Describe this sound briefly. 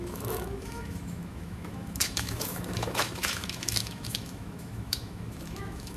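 Clear plastic wrapping crinkling and a gold-tone metal chain strap clinking as mini shoulder bags are handled, in irregular rustles and small clicks.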